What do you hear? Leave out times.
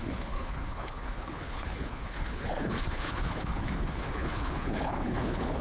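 Wind buffeting the microphone of a moving bicycle, with a steady rumble and hiss from riding along a wet, plowed path.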